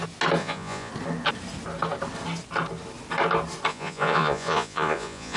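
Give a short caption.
Steel open-end wrench turning a square-headed bolt out of a wooden chair seat: a string of irregular light clicks and knocks as the wrench is worked and shifted on the bolt head.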